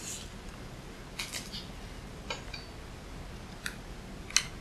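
A few scattered light clicks and taps of chopsticks against a plastic takeaway bowl and a small plastic cup as they are handled. The sharpest click comes near the end, over a low steady room hum.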